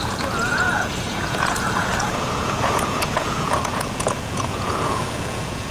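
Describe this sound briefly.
Steady background hiss of an outdoor night-time home-video recording, with a faint steady whine, a few sharp clicks and faint indistinct voices now and then.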